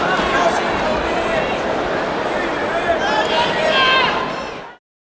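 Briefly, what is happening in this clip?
Crowd noise from a large indoor arena audience: a steady wash of chatter with scattered shouting voices.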